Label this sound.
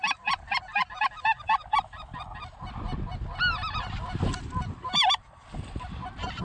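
goose call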